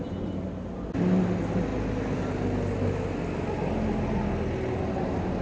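Steady street background noise with faint distant voices in it; it gets louder about a second in and then holds even.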